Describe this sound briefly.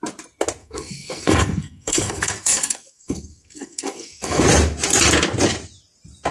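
Workshop handling noises from a chainsaw being worked on: irregular knocks and clicks of a screwdriver and the saw's plastic housing against a metal workbench.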